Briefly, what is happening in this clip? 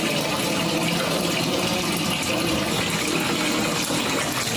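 Water gushing and splashing steadily as spring water is poured from a plastic jug over a person's head.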